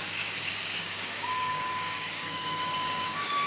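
Model railway running: a steady hiss, joined about one and a half seconds in by a long, even whistle tone that steps up slightly in pitch near the end.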